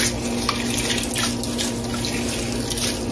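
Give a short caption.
Soft drips and small splashes of hot whey as mozzarella curd is dipped and stretched, with scattered faint clicks over a steady low hum.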